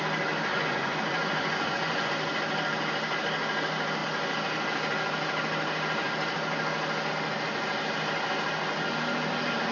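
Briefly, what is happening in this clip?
Komatsu PC200LC excavator's six-cylinder diesel engine running steadily as the machine tracks up onto a lowboy trailer. A repeating high-pitched beep.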